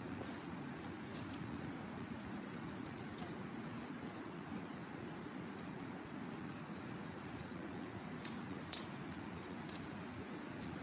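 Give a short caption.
Steady, unbroken high-pitched chorus of insects, with a few sharp clicks over it.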